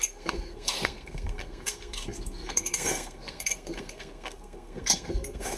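Chopsticks clicking and scraping against a thin aluminium ramen pot and its lid used as a plate, a run of light, uneven clinks as noodles are lifted out and eaten.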